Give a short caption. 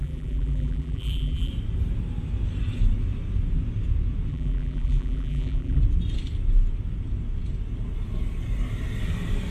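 Car cabin noise while driving in town traffic: a steady low rumble of engine and tyres.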